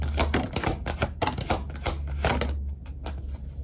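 A tarot deck being shuffled by hand: a quick, irregular run of card snaps and clicks that thins out about three seconds in.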